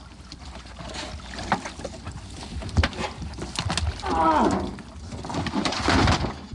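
Splashing water and knocks on a boat as a diver climbs back aboard, with a short falling vocal sound about three and a half seconds in and a louder rush of noise about five and a half seconds in.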